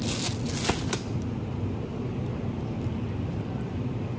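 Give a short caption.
Steady low background hum of a supermarket aisle lined with refrigerated produce shelves.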